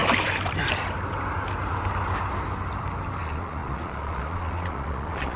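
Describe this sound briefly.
Shallow river water sloshing and splashing around a steelhead held in the hands at the bank.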